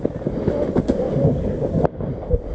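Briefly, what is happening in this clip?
Leaves and branches rustling and scraping as someone pushes through dense undergrowth, with wind buffeting the microphone.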